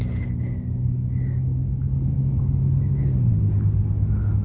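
A steady low motor hum, its pitch dropping slightly about three and a half seconds in.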